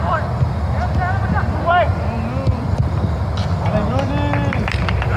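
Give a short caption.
Distant, unintelligible shouts and calls of soccer players across the field, on and off, with a few sharp knocks and a steady low rumble underneath.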